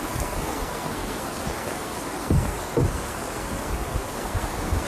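Outdoor summer ambience with insects buzzing steadily, and two dull thumps about half a second apart a little past the middle.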